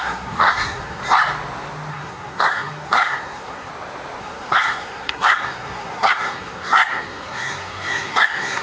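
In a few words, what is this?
dog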